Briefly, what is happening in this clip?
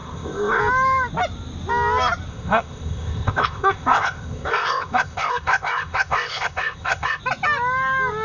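Canada geese honking, many short calls in quick succession and overlapping, over a low steady hum.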